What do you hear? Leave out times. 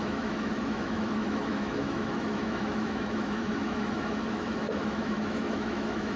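Steady mechanical hum of welding-shop machinery.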